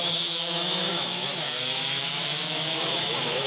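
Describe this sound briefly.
Several two-stroke underbone race motorcycles screaming at high revs as they pass in groups, their pitch rising and falling with each gear change and pass.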